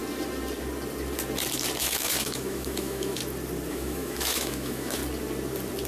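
Crinkling and rustling of shiny silver ornament filler and a clear plastic ball ornament being handled, loudest in a burst about two seconds in and a shorter one about four and a half seconds in, with a few light clicks.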